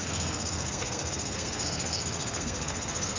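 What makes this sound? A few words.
insects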